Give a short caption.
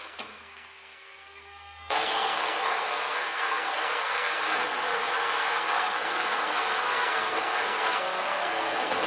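Corded reciprocating saw cutting through a car's metal radiator support.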